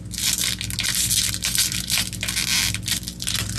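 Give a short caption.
Packaging being torn and crinkled open by hand to free an item.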